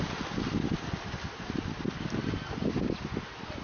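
Low, irregular rumbling background noise, with small thumps, typical of wind buffeting a microphone.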